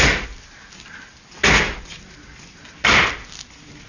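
Three sharp knocks or thuds at an even pace, about a second and a half apart, each dying away over half a second.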